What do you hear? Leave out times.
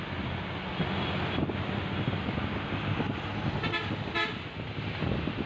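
Road traffic heard from a moving motorbike, with a steady rush of wind and road noise and vehicle horns honking.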